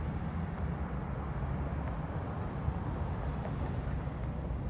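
Wind buffeting the phone's microphone: a steady, irregularly flickering low rumble with a haze of outdoor noise.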